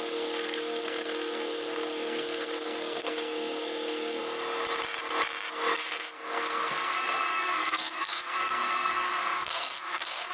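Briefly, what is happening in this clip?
MIG welder laying short welds on steel square tubing.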